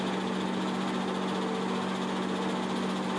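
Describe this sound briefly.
A 70-year-old 8 mm film projector running: a steady motor-and-fan hum with a strong low tone over an even mechanical whirr.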